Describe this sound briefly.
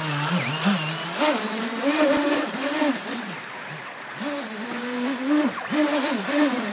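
Small brushless electric motor and jet pump of an RC jet boat whining, the pitch rising and falling repeatedly with the throttle, over the rush of fast-flowing floodwater.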